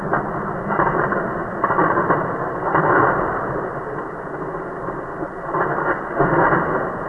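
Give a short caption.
Indian peacock shaking its raised, fanned train, the feathers making rustling, rattling bursts that swell and fade.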